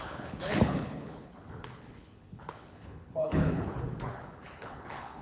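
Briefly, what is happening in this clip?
Table tennis rallies: the celluloid-type ball clicking back and forth off bats and table, with several louder knocks spread through.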